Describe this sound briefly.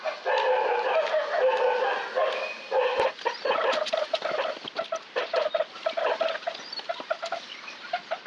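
Chickens clucking.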